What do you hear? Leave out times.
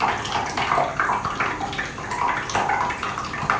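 A thin stream of water from a bathtub filler spout trickling and splashing steadily into a shallow pool of water in the tub.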